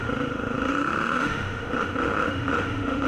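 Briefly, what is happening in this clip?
Yamaha TT350 dirt bike's single-cylinder four-stroke engine running steadily on a gravel trail.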